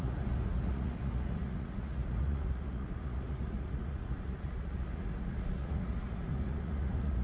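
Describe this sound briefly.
Motor vehicle driving along a road: a steady low engine hum over constant tyre and road noise.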